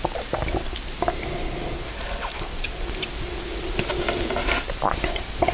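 Close-miked chewing and wet, sticky mouth sounds from eating sauce-covered buffalo chicken wings, with scattered soft clicks and smacks, a little louder near the end.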